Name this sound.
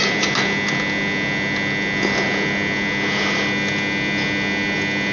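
electrical hum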